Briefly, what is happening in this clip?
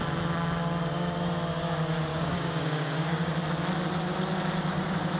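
Blade 350QX quadcopter's four brushless motors and propellers in flight, heard close up from a camera mounted on the drone: a loud, steady buzzing whine whose pitch wavers up and down as the motor speeds change.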